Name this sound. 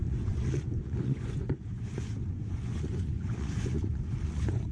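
wading footsteps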